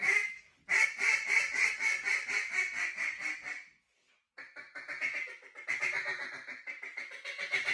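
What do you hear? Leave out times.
Halos Calls duck call blown as a contest calling routine.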